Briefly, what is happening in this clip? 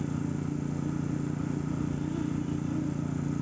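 Steady, unbroken mechanical drone of concrete-pouring machinery: an internal poker vibrator working fresh concrete, with the concrete pump running behind it.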